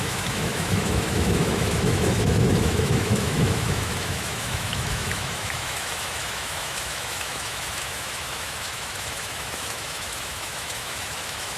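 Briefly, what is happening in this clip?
Heavy rain falling steadily, with thunder.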